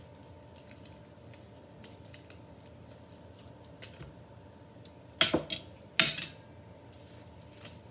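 Metal fork scraping and tapping on a ceramic plate while a dry banana-leaf wrapper is peeled off, with faint crackles and clicks throughout. Two louder clatters of fork on plate come about five and a half and six and a half seconds in.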